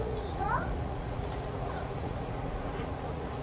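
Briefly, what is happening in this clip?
TTC subway car running through the tunnel, a steady rumble and rattle throughout.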